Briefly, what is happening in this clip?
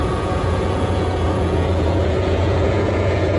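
NJ Transit commuter train pulling away from the platform, cab car at the rear: a steady low rumble of wheels on rail and the distant locomotive.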